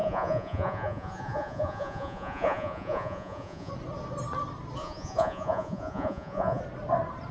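A dog barking over and over in short barks.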